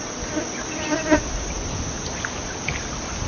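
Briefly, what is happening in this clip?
A steady high-pitched insect drone in the bush, with scattered bird calls.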